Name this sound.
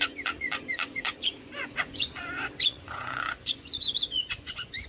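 myna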